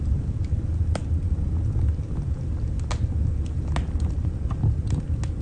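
Wood fire burning in a fireplace: a low steady rumble of flames with scattered sharp crackles and pops, about one every second or so.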